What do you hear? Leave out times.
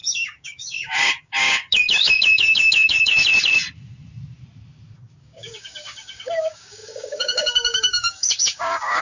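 Nias hill myna calling.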